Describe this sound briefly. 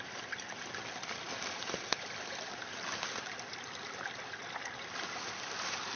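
Shallow stream water trickling steadily close to the microphone, with a few brief sharp splashes.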